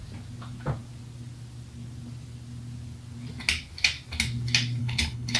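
Ceiling fan motor humming steadily and faintly. About three and a half seconds in comes a quick run of about six sharp clicks, a little under half a second apart, and the hum grows slightly stronger after them.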